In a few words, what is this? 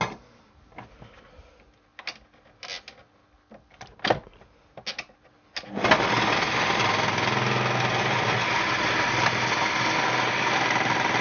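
food processor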